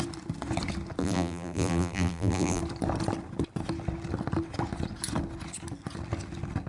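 Wooden spoon stirring mini apples in a glass bowl of baking-soda-and-vinegar water: quick irregular knocks and clicks of apples bumping each other and the glass, with water sloshing. The stirring dies away about six and a half seconds in, leaving a faint hush.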